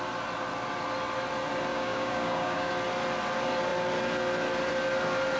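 Miniature railway locomotive's engine running with a steady drone that grows gradually louder.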